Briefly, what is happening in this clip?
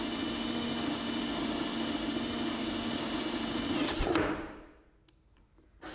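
Bosch GSB 120-LI 12 V cordless drill driver boring into a wooden board with a 10 mm wood bit.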